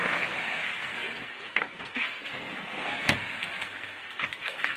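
Steady rush of water around a small fishing boat at sea, with scattered light knocks on the deck and one sharp knock about three seconds in.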